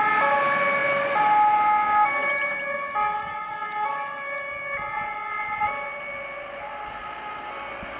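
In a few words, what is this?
fire engine siren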